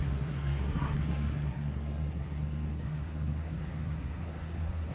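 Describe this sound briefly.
A steady low droning rumble with a faint hum, and a few small clicks.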